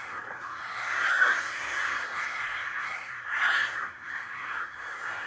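Crows cawing over one another in a run of harsh, repeated caws, swelling louder about a second in and again about three and a half seconds in.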